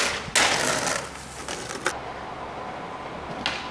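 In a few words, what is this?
skateboard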